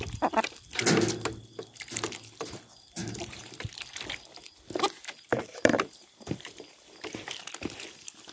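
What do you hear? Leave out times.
Hens and geese feeding from a metal tray of soaked bread in water: repeated pecking and dabbling clicks and small splashes.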